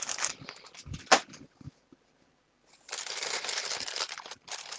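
A few light taps and clicks, then, from about three seconds in, a steady crinkling of plastic zip-lock parts bags as hands rummage through them.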